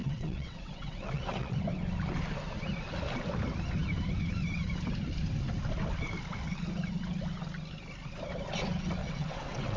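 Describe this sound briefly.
Wind buffeting the microphone on a small boat at sea, with waves slapping against the hull and a couple of sharp knocks.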